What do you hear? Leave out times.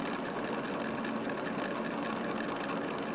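Jet airliner engines running: a steady rush of engine noise with low tones that slowly rise and shift in pitch.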